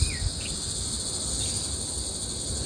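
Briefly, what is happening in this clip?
Steady high-pitched insect buzzing, with a few faint short chirps over it.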